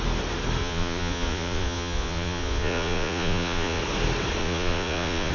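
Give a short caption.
Boat engine running steadily at trolling speed, with the churning water of the wake rushing behind the stern.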